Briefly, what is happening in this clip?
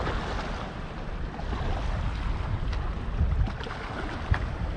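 Wind buffeting the microphone over choppy water lapping against a rocky shore.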